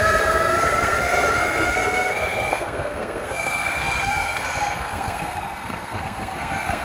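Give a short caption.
Electric mountainboard's motors whining as it speeds up.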